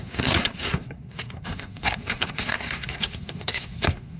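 Trading cards in clear plastic sleeves being handled: a run of quick clicks and crinkles of plastic, loudest about half a second in.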